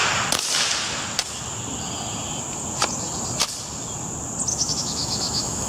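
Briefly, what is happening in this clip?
Ruger 10/22 .22 rimfire rifle with an AAC suppressor firing.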